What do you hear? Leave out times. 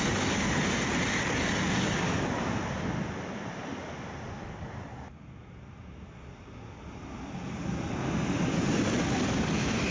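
Shinkansen bullet trains passing at high speed, a loud rush of air and rail noise. It comes in three waves that build and fade, dipping between passes.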